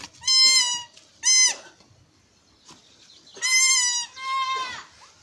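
Goat bleating: four high-pitched calls in two pairs. A longer call and a short one come about half a second in, then two longer calls run back to back around three and a half to five seconds in.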